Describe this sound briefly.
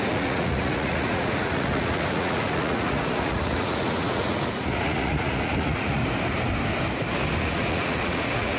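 Water pouring over a concrete dam spillway: a steady, loud rush.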